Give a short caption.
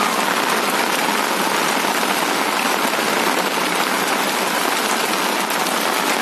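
Heavy rain falling steadily on a paved street and walls, a constant, even hiss.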